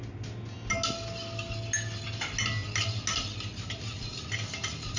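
Wire whisk beating yogurt and oil in a stainless steel bowl, the wires scraping and clicking fast against the metal, starting about a second in, with the bowl ringing briefly.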